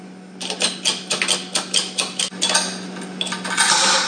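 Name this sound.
hard objects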